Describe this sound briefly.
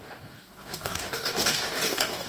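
Plastic bag of dried noodles crinkling and rustling as hands reach in and pull out noodles.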